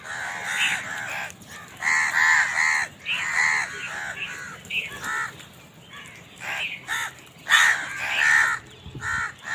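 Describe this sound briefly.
A flock of house crows cawing over and over, harsh calls overlapping in bunches with short gaps, as they squabble over food.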